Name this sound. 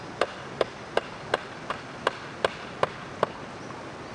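wood knocking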